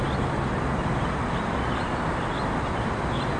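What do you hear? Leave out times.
Steady hum of road traffic, with a few faint, short bird chirps.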